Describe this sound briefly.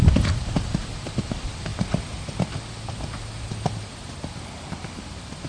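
A horse's hoofbeats at the canter on a sand arena, a string of dull knocks that fade as the horse moves away.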